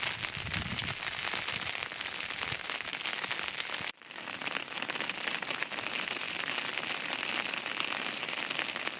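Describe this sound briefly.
Steady heavy rain falling, an even hiss that breaks off and resumes at a few abrupt cuts.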